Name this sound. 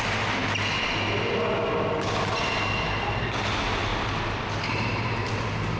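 badminton racket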